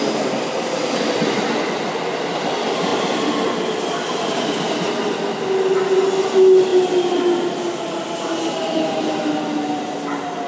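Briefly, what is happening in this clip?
JR Central 313 series electric train running in along the platform and slowing, its inverter-driven traction motors giving off a whine of several tones that fall steadily in pitch, over wheel and rail noise.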